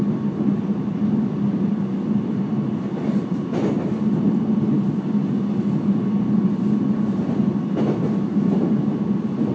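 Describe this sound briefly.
Steady running noise heard from inside a moving Taiwan Railways passenger train: a constant low hum with a faint high steady tone above it, and scattered single clicks from the wheels.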